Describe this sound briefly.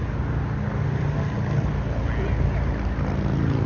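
Subaru Impreza WRX hatchback's turbocharged flat-four engine running at low speed as the car rolls past.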